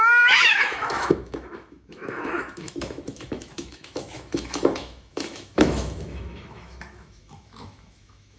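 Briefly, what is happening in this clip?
Two cats fighting.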